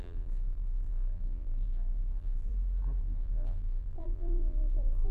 grandpa and grandchild talking in front of a weapon store in a narrow cobble stone road
soundmap nrw - social ambiences and topographic field recordings
Lippstadt, Germany